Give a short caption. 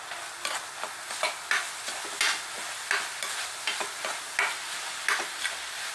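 A spatula stirring grated coconut into bubbling jaggery syrup in a nonstick pan, under a soft sizzle.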